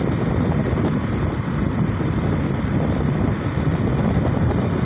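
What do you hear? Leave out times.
Steady rush of wind buffeting the microphone, mixed with the road and engine noise of a vehicle travelling at speed.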